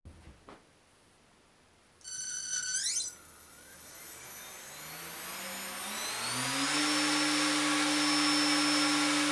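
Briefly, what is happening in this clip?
Small brushless outrunner motor, a RaceStar BR1811 2000KV, driving an APC 4.7x4.7 propeller on a static thrust stand.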